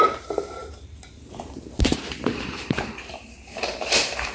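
A ceramic mug set down on a small wooden stool, giving a sharp knock about two seconds in, among a brief ringing clink near the start and a few lighter clicks and a rustle.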